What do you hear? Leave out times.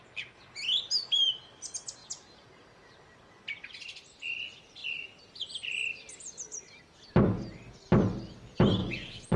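Songbirds chirping and calling, with short whistled sweeps and trills.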